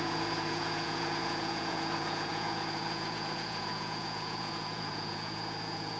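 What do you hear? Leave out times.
Diesel farm tractor engines running steadily under load, with no change in pace.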